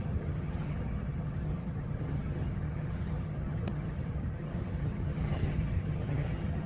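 Freight train of box wagons rolling past, a steady low rumble of wheels on rail with a couple of faint clicks in the middle.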